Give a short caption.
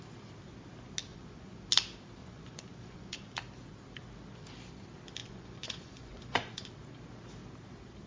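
Small sharp clicks and ticks, coming irregularly, of a fingerboard tool working the screws and metal hardware of a fingerboard truck as it is unscrewed from the deck.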